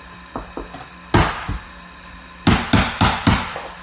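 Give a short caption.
Rubber mallet knocking vinyl planks to seat their click-lock joints.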